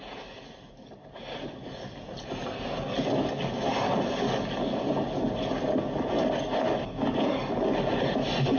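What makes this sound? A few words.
breathing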